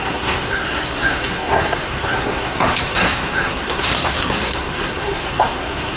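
A bird calling over and over in short chirps, about two a second, while a horse walks off across gravel with a few crunching hoof steps. A sharp knock near the end is the loudest sound.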